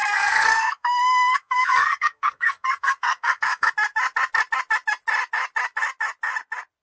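Junglefowl hen calling: a long rising squawk, then a fast run of clucks at about four or five a second that stops abruptly near the end.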